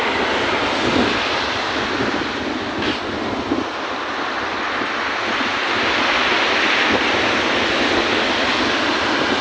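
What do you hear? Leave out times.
Sea surf breaking and washing up a sandy beach in a steady rushing wash, with wind buffeting the microphone.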